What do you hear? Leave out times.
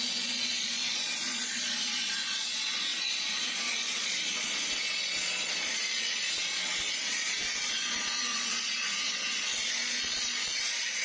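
Angle grinder with an abrasive cut-off disc cutting through a sheet-steel drum: a steady, harsh grinding hiss over the motor's whine.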